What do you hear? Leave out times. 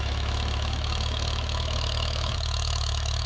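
Ford 6610 tractor's four-cylinder diesel engine running steadily through a loud exhaust.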